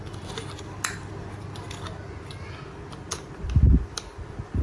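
Handling of a Zippo lighter as it is slid out of its plastic box insert: light clicks and taps of the metal case against the plastic, with a sharp click about half a second in. A dull thump comes near the middle, followed by a few softer knocks.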